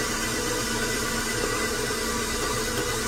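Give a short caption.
Electric stand mixer running steadily at an even pitch, its dough hook kneading bread dough in a stainless steel bowl.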